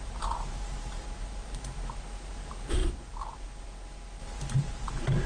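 Computer mouse clicks picked up by the desk microphone: a few sharp single clicks, the loudest about two and a half seconds in and another near the end, over a faint steady electrical hum.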